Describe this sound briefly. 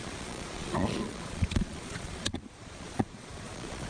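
Steady rushing of wind across the microphone, easing for a moment now and then, with scattered light clicks.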